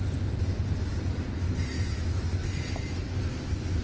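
Double-stack container train's cars rolling past on a curve: a steady low rumble of steel wheels on rail, with faint, thin wheel squeal coming in from about one and a half seconds in.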